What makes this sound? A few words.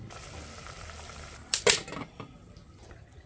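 frying food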